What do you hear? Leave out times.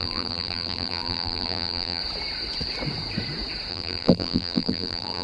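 Rainforest ambience.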